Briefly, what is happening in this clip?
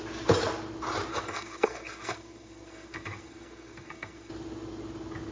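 Eggs clicking against one another and against a wire egg basket as a hand moves them about, in irregular light clinks and knocks.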